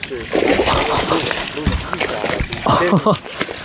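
A man laughing, with short voiced exclamations about half a second in and again near three seconds.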